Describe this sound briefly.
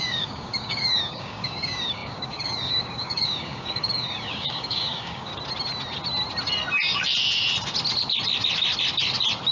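Several red-winged blackbirds calling: a rapid, overlapping stream of short, downward-slurred chirps, broken now and then by harsher buzzy trills.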